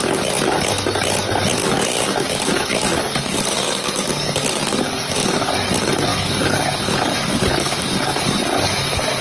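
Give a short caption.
Electric hand mixer running steadily, its wire beaters whisking eggs and granulated sugar in a stainless steel bowl.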